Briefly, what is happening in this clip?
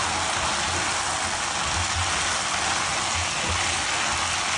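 Chicken, green beans and freshly added carrots sizzling in a hot non-stick pan while being stirred.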